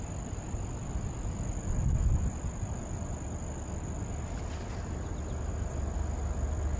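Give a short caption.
Insects droning steadily on one high note.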